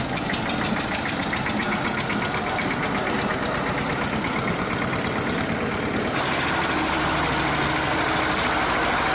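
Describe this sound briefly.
Vintage Deutz tractor's diesel engine running with a fast, even knocking beat as the tractor drives slowly past close by.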